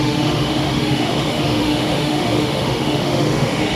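Steady outdoor background noise with a faint, steady low hum throughout, and no single event standing out.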